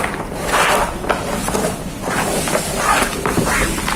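Shredded cabbage being swept off a plastic cutting board and dropped onto a plastic tray: a run of soft rustling swishes with a few light clicks.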